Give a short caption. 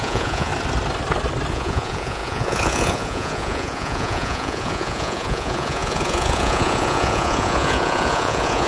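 Mahindra farm tractor's diesel engine running, pulling an emptied tipping trolley.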